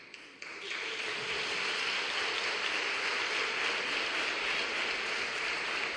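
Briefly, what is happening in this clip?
Audience applauding.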